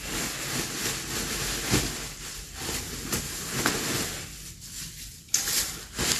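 Plastic parcel wrapping rustling and crinkling as it is pulled and torn open by hand; after a short lull, a louder rustle comes about five and a half seconds in.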